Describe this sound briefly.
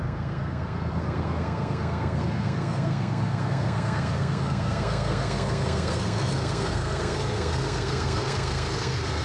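Diesel freight locomotives running under power.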